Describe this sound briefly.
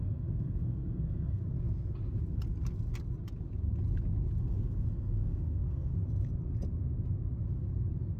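Low, steady road and engine rumble heard from inside a car driving slowly through city streets.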